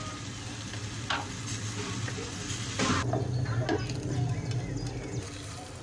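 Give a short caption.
A metal spoon stirring oats into liquid in a clay bowl, with several sharp clinks as it knocks the bowl's side.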